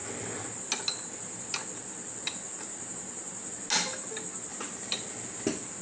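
Scattered light clicks and taps from handling an Arduino board and mini breadboard on a wooden desk, with one sharper knock about four seconds in. A steady high-pitched tone runs underneath.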